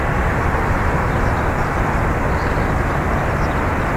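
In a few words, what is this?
jet engine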